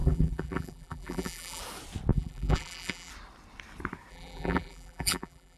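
Snow crunching underfoot in uneven steps, with a loud sharp click about two and a half seconds in and another near the end.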